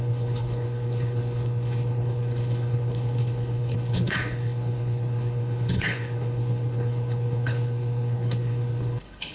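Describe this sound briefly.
A knife cutting and peeling a sweet persimmon on a wooden cutting board.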